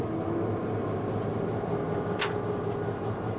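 EMD 645E3B turbocharged V16 diesel of an 81 class locomotive idling, heard from inside its cab as a steady drone. A brief sharp click comes about two and a half seconds in and another at the very end.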